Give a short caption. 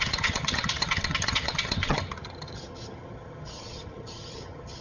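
A Dupli-Color aerosol paint can is shaken hard.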